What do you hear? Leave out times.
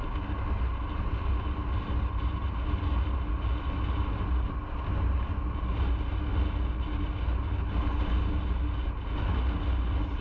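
Motorcycle riding at a steady speed: engine running with wind rush and road noise, and a steady hum.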